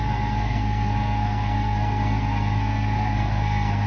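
Mini tractor's engine running steadily while pulling a rotavator through the soil between sugarcane rows. A steady high whine rides over the low engine hum.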